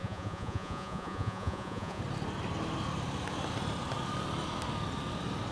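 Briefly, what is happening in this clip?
Steady low rumble of road traffic.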